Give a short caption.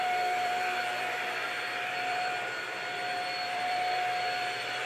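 Corded stick vacuum cleaner running steadily as it picks up scattered debris from a rug, a constant motor whine over airflow hiss.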